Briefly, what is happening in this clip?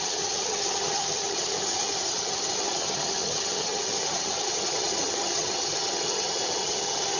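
Bandsaw mill sawing lengthwise through a silver maple log: a steady hiss of the blade in the wood over a steady machine hum.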